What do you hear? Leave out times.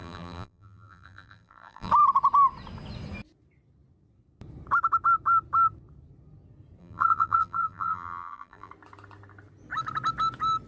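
Zebra dove (perkutut) calling, labelled as a female's call: quick runs of short staccato coos, phrase after phrase, sometimes two runs overlapping at slightly different pitches.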